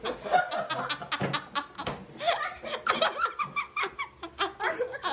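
Stifled laughter: a rapid, continuous run of snickers and chuckles.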